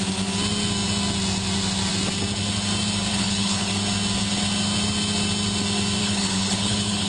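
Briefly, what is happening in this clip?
XP2 quadcopter's electric motors and propellers buzzing steadily, heard from the GoPro mounted on the quad. The pitch of the buzz shifts a few times.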